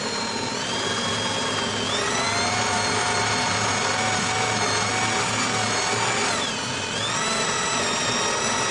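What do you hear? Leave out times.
Electric hand drill with a Forstner bit boring holes into a wooden block: a motor whine whose pitch wavers as the bit bites into the wood.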